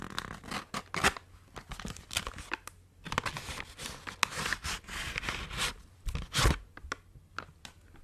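A kraft-paper package and a beeswax-coated cloth food wrap handled right at the microphone: irregular crinkling with sharp crackles, in busy stretches broken by short pauses.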